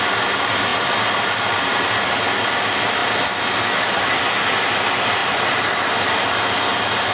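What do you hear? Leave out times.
Jet engines running on an aircraft carrier's flight deck: a loud, steady hiss with high, steady whining tones.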